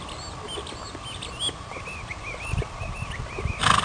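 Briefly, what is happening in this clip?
Small birds chirping over and over in short, arched notes, with a faint steady tone beneath.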